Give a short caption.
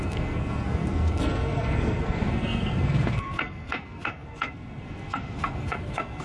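A knife chopping on a cutting board.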